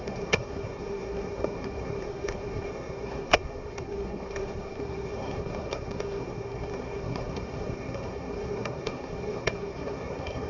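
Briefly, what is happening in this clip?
Steady hum and hiss of camcorder noise, with a few sharp irregular clicks.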